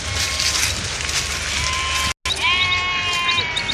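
Sheep of a grazing flock bleating: a few high, held calls, the longest and loudest about two-thirds of the way in. The sound cuts out completely for a split second just before that call. A faint rustling runs underneath.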